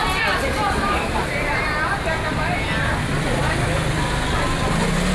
Daren Rd., Yancheng Dist. - Traditional Market
Walking through the Traditional Market